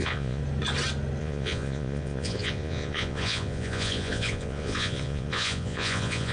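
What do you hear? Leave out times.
Close-miked eating sounds of rice and curry eaten by hand: irregular wet chewing and mouth smacks, with light clicks of fingers scraping a stainless-steel plate, over a steady low hum.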